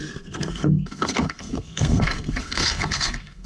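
Light, irregular rubbing and tapping of small plastic parts turned over in the hands: a 3D-printed hook with a Lego motor fitted into it.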